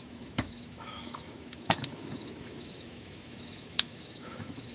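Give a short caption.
About six faint, sharp clicks or snaps at irregular intervals over a quiet background, two of them coming close together.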